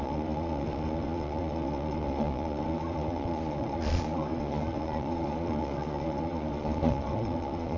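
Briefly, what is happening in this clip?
KiHa 120 diesel railcar's engine idling steadily with the train at a standstill, just after a squealing stop. A few light clicks.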